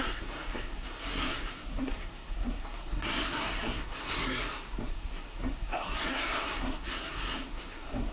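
Heavy breathing of a man doing push-ups, with a forceful breath about once a second. Light taps run between the breaths, and there is one sharper knock about two and a half seconds in.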